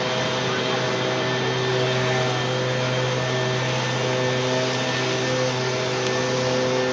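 A steady, droning hum with several held higher tones above it that come and go, over street noise.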